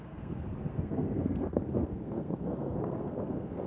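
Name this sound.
wind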